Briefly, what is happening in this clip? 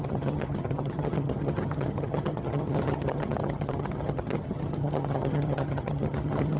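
Cloth flag flapping in the wind: irregular sharp snaps and flutters of the fabric over a steady low wind rumble.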